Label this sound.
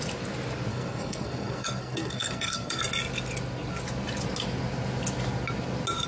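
fork on plate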